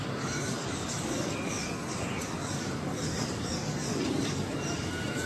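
Birds chirping: a rapid run of short falling chirps, with a longer whistled note near the end, over a low steady outdoor background.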